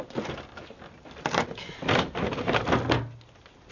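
Plastic front bumper cover of a Subaru STI being fitted back onto the car: a series of irregular knocks, taps and rustles as it is handled and pushed into place against the fender.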